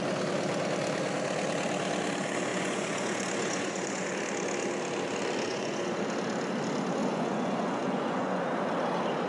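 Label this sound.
jet engine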